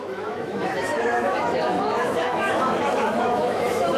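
Several people talking at once in a large hall: overlapping chatter, growing louder about a second in.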